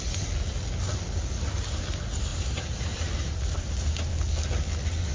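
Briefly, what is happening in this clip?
Bacon strips sizzling on a wire grill over an open wood fire, with fat spitting and crackling in the flames, over a low steady rumble.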